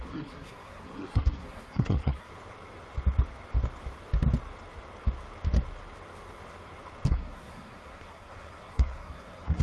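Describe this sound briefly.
Computer keyboard being typed on: short, dull clicks in irregular clusters and single strokes, over a steady faint hiss.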